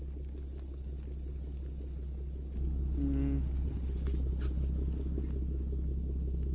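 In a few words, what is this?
car engine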